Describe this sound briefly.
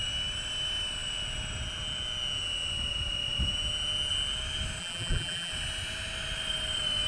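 Electric ducted-fan drone flying overhead: a steady high whine from its fans whose pitch wavers slightly as the throttle changes.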